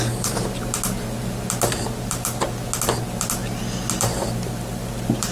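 Small plastic buttons on an AODELAN handheld Bluetooth camera remote clicking as they are pressed to zoom the lens in and out. The clicks come in a light, irregular series, many in quick pairs.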